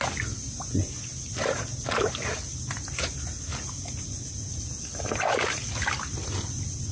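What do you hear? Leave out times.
A hand digging and groping in wet mud and water inside a mangrove mud crab burrow: irregular squelches, slaps and sloshes. A steady high-pitched hum runs underneath.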